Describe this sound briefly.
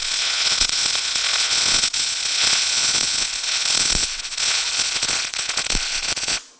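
MIG welding arc crackling steadily as a longer weld is run joining steel square tubing to steel plate after the corners have been tacked.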